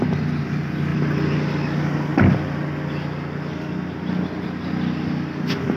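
A car door shuts with one loud thud about two and a half seconds in, over the steady low hum of the 2012 Proton Preve's 1.6-litre engine idling.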